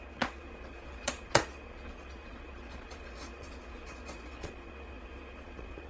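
A few sharp clicks or taps, four in quick succession in the first two seconds and a fainter one later, over a steady low electrical hum and a faint high whine.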